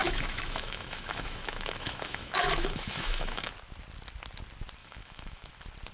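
Small wood campfire crackling with scattered pops and ticks, with a sharp crack about two and a half seconds in as fresh sticks settle into it.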